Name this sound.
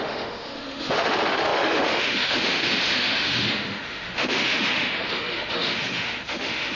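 machine gun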